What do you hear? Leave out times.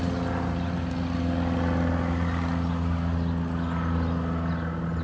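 Engine of a light propeller tow plane droning steadily overhead as it tows an engineless glider aloft.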